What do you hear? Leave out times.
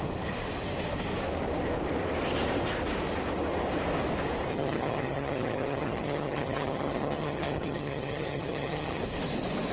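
Kulik Express passenger train running on the rails, heard from inside the coach: a loud, steady rumble with the clatter of the wheels over the track.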